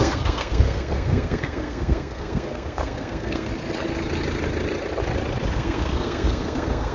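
Steady low rumble and hiss of outdoor background noise, with a faint hum through the middle.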